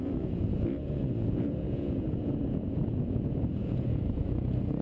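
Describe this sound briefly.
Motocross bike engine running hard, revving up and down over and over with throttle and gear changes, heard close up through a camera mounted on the bike.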